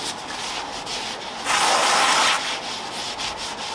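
Hand rubbing on the flat metal gasket face at the front of a Ford engine block as it is cleaned up after the old gasket was scraped off: scrubbing and wiping strokes, with one longer, louder stroke about two seconds in.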